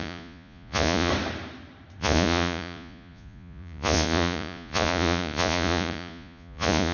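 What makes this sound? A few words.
rifle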